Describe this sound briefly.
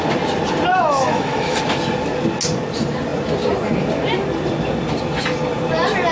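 Inside an RER A MI84 electric multiple unit running at speed: steady rolling and running noise with a steady mid-pitched whine and scattered clicks from the wheels and rails.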